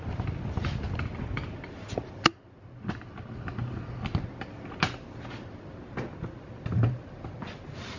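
Handling noise from a camera being moved and repositioned: scattered light clicks, knocks and creaks, with one sharp click about two and a half seconds in, over a low steady hum.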